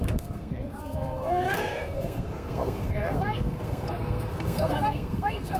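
A small tour boat's engine running with a steady low rumble and a faint hum, with short pitched calls breaking in over it every second or so.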